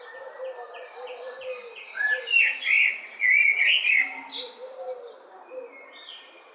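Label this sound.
birds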